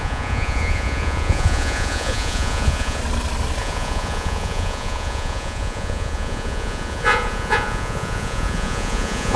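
Street background noise with a steady low rumble, then two short toots of a vehicle horn about half a second apart, near the end.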